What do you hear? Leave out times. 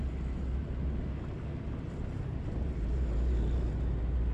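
Heavy traffic heard from a slow-moving Honda Beat scooter: a steady low rumble of nearby truck diesel engines and the scooter's engine, with road noise, swelling and easing as trucks pass close.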